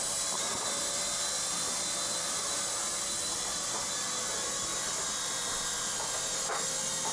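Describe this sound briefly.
Syma S111G micro RC helicopter in flight: its small electric motors and spinning rotor blades make a steady high whirring hiss.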